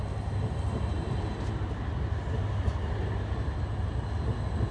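Edinburgh tram, a CAF Urbos 3 light-rail vehicle, passing close by with a steady rumble from its wheels on the street rails. A few faint clicks sound along the way.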